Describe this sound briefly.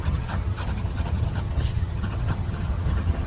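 Pilot Custom 823 fountain pen's medium gold nib scratching softly across smooth 90 gsm Rhodia paper in continuous handwriting strokes. A few faint clicks sound along the way, over a low steady hum.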